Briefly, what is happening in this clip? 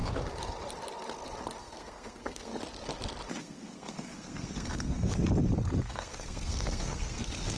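Mountain bike riding over rocky gravel singletrack: tyres crunching and the bike rattling, with many small knocks, under a low rumble of wind buffeting an action camera's microphone.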